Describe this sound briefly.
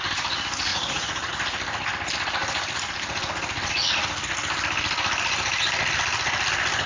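Hands pulling plant roots and mud from a wet pond bed: wet squelching and rustling over a steady background noise.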